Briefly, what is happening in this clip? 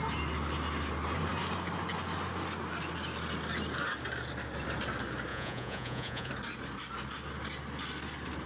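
Heavy diesel earthmoving machines running.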